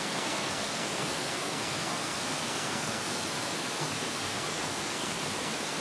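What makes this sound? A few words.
waterfall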